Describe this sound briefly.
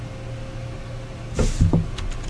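Typing on a computer keyboard.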